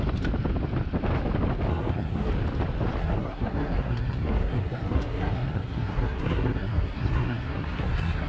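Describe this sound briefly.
Wind buffeting the microphone of a camera on a racing bicycle at speed: a loud, steady rush strongest in the low end, with a few brief ticks.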